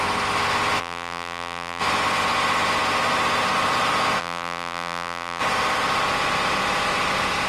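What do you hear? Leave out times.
Mitsubishi marine diesel engine running steadily, heard up close in the boat's engine compartment.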